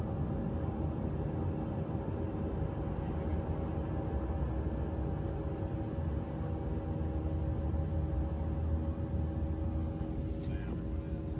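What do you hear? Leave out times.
Airbus A319 jet engines heard inside the passenger cabin: a steady rumble and rush with a hum of several steady tones.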